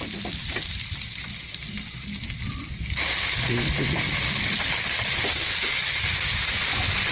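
Onion and garlic paste frying in hot oil in a kadai, sizzling, with a spatula scraping and stirring against the pan. The sizzle jumps suddenly louder about three seconds in and stays loud.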